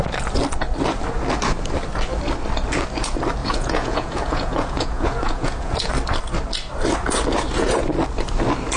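Biting and chewing of bamboo shoot: a dense, continuous run of crisp crunches close to the microphone.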